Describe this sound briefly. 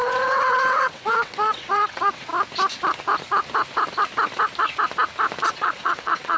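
A Silkie hen calling close up.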